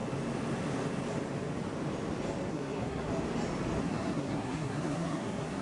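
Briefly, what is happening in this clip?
Passenger coaches of the Argo Anggrek express train rolling in alongside a station platform, giving a steady, loud rumble of wheels on rails.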